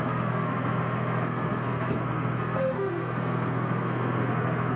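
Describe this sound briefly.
Peterbilt semi truck's diesel engine idling steadily, a constant low drone.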